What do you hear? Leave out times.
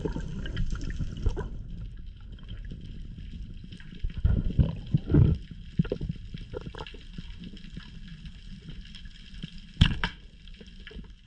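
Underwater noise picked up by a diving camera: a steady rushing hiss of water with low surges, broken by a few sharp knocks.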